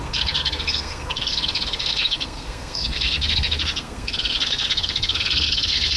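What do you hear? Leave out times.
Songbirds singing.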